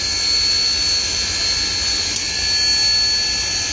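Union Pacific Big Boy 4014 steam locomotive standing with its auxiliaries running: a steady steam hiss with a thin high whine over it. Two sharp clicks break in, one at the very start and one a little past halfway.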